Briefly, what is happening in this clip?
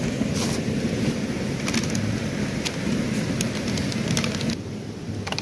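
Hands mixing raw chicken pieces with spice powder on a paper plate: a crackling, squishy handling noise broken by sharp clicks, with brief rustles as a spice packet is tipped over the meat.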